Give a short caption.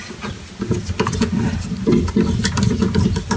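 Small scraping and clicking handling sounds of a screwdriver and a wall switch's metal mounting strap being worked into a metal electrical box.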